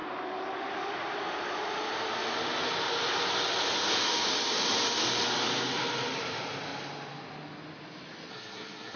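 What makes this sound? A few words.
train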